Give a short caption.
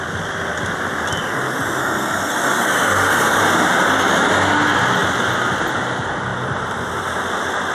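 Coach buses and a van driving past in road traffic.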